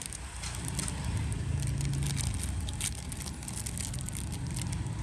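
Crinkling, crackling handling noise with scattered clicks, over a steady low rumble.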